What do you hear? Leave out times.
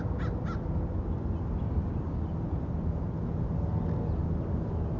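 Outdoor residential-street ambience picked up by a shotgun microphone: a steady low rumble.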